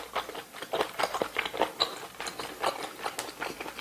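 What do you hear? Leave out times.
Close-miked chewing of braised kimchi stew with rice.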